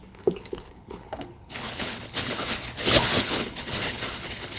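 Fresh pigeon pea pods rustling and knocking lightly as handfuls are dropped onto leaves in an aluminium pot, with a plastic bag crinkling. A few scattered clicks come first, and the rustling grows denser from about two seconds in.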